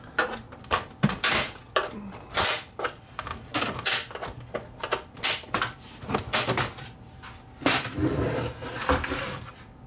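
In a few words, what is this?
VCR cabinet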